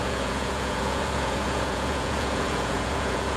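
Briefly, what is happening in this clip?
Steady drone of a farm tractor's engine working the flooded paddy, with a fixed low hum under a broad noise.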